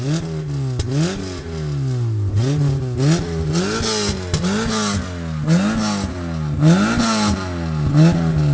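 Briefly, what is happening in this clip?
Peugeot 106 Rallye's 1.6-litre eight-valve four-cylinder engine revved repeatedly through a Sebring rear silencer with twin tailpipes.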